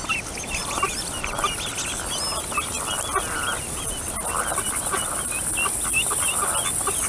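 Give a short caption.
Duck calling, among many short, repeated bird calls.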